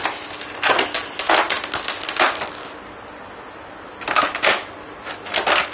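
Plastic housing of an electric rice grinder being handled and turned over on a tile floor: a quick run of sharp clacks and knocks, a short lull, then a few more knocks.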